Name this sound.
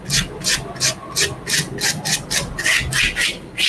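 paintbrush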